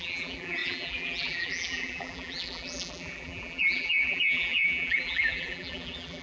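Birds chirping and calling, with a run of about six loud, short chirps in the second half.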